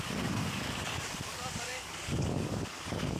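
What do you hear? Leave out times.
Wind rushing and buffeting on the microphone, over a steady hiss of skis sliding on snow.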